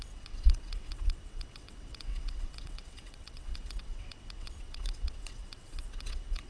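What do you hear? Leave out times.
Mountain bike riding fast down a dirt singletrack: tyres rolling over dirt and dry leaves, with a steady fast clicking and rattling from the bike and low thumps as it jolts over bumps.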